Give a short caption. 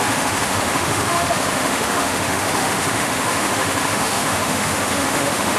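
Tour boat's engine running steadily at cruising speed, a low even chugging under the hiss of water rushing past the hull.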